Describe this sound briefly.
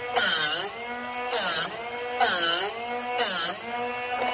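Drill Doctor sharpener's motor running as a 3/8-inch drill bit held in its chuck is worked against the diamond wheel.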